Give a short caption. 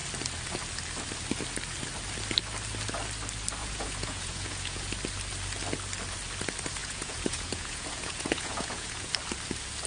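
Steady rain.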